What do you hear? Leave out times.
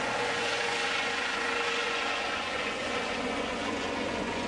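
Eurocopter EC 135 rescue helicopter flying overhead.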